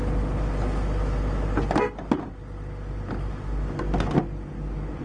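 A car engine idling steadily. Several sharp clicks and knocks from handling the plastic headlight assembly come about one and a half to four seconds in.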